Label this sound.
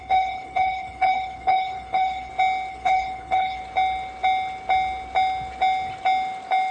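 crossing bell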